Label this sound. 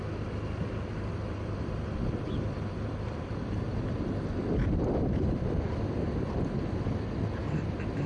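wind noise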